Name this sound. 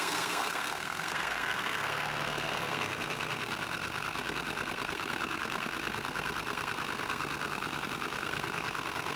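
diesel engine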